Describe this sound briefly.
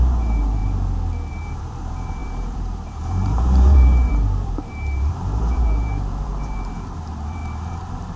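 Gallmac wheeled excavator's diesel engine running under varying hydraulic load as the machine works.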